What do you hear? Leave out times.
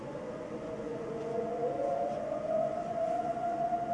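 Several outdoor tornado warning sirens sounding the Attack signal, the wail used for severe weather.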